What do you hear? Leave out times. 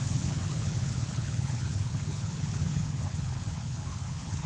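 A steady low engine rumble with a hiss over it, running without a break.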